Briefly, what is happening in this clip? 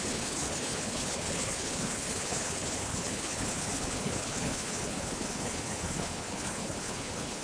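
Steady rushing of water pouring over a river weir, a constant roar with no pauses.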